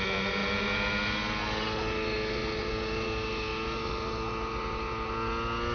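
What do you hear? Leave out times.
Nitro-engined radio-controlled helicopter running, its small glow engine whining with the rotor.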